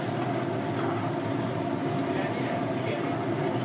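A steel ladle stirring bean masala curry in an iron kadai over a gas burner, with one clink of the ladle against the pan near the end, over a loud steady drone.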